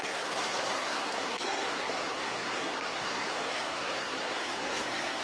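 Steady outdoor background hiss, even like running water or forest ambience, with one sharp click about one and a half seconds in.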